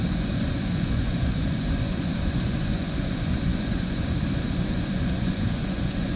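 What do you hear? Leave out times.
Steady, even drone inside the cabin of a 2020 Mazda CX-30 with its 2.5-litre four-cylinder engine running, low-pitched with a faint steady high tone above it.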